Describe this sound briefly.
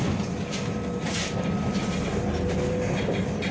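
MAZ-105 city bus heard from inside while under way: a steady engine and road rumble with frequent knocks and rattles from the body and fittings.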